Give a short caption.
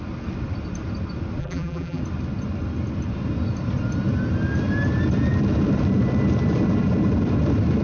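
Jet airliner cabin noise on landing.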